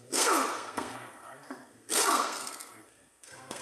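Tyre changing machine at work on a car wheel: two loud, sudden hissing bursts about two seconds apart, each with a falling whine that fades over about a second, and a weaker one near the end.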